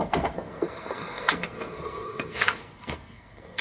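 A few sharp clicks and knocks, spread out, from a ring light and its stand being handled and adjusted, over faint rustling.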